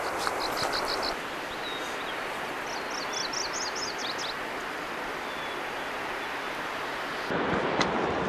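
Steady outdoor rush of background noise on a mountain trail, over which a small songbird sings two short phrases of quick, high, repeated notes. Near the end, footsteps crunch on the gravel and rock path.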